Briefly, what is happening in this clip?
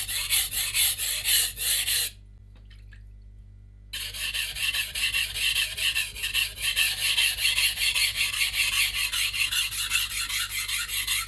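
Santoku knife with a VG-10 core steel being stroked rapidly back and forth on a coarse 180-grit whetstone, a continuous scraping rasp as the chipped edge is ground out.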